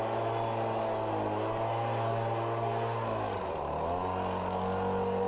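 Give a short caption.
Small lawn-equipment engine running at high speed.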